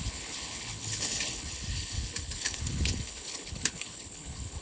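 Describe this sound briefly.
An African elephant grazing: grass and plant stems crackling and snapping in short, irregular bursts as it tears them up, over a low rumbling.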